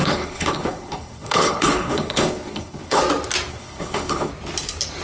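Irregular clicks and taps as a wall light switch and its copper wires are handled and a screwdriver works at the switch. The sharpest clicks come about one and a half and three seconds in.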